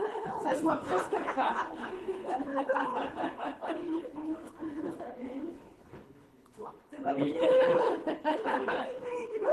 L'Hocaille, Ottignies-Louvain-la-Neuve, Belgique - KAP Le Levant
A KAP, in the Louvain-La-Neuve term is a "Kot-A-Projet". A kot is a house intended for students and projet means there's a project. In fact, KAP means students leaving there have a special projects, and there's hundred. We are here in the KAP Le Levant. Their project is to make and distribute bread. This bread is especially made by persons living with a mental handicap. This is a very-very-very friendly place.
On this day of activity, some students will learn to make bread. This recording is the short moment before workshop begins.